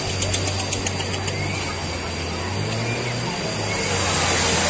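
Outdoor ambience: a low steady hum, a quick run of faint clicks about half a second to one and a half seconds in, and a few faint bird-like chirps.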